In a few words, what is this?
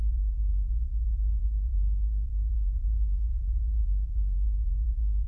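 drone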